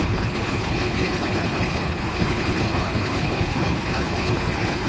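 The boat's engine running steadily, warming up toward operating temperature.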